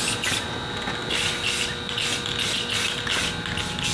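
Aerosol spray can of matte clear enamel giving a series of faint, short hisses, sprayed in quick irregular bursts.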